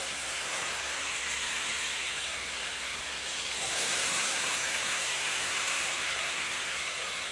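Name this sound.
ocean waves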